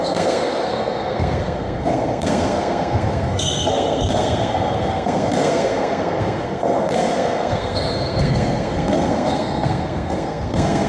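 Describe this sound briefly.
Racketball rally on a squash court.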